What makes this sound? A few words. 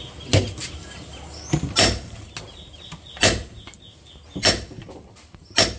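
hammer on anvil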